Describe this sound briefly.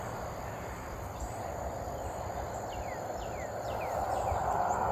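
Outdoor garden ambience: a steady high insect hum.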